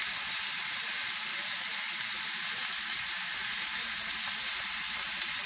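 Steak sizzling in a ridged cast iron grill pan: a steady, loud frying hiss that cuts off suddenly near the end.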